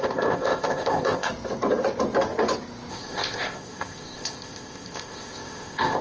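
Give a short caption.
A screwdriver drives a screw back into the sheet-metal front cover of a battery cartridge, making a run of rapid clicks.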